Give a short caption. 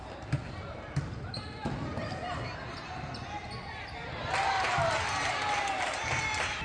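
Basketball dribbled and bouncing on a hardwood gym floor amid the running of a game, with brief high squeaks and indistinct shouting voices echoing in a large gym hall.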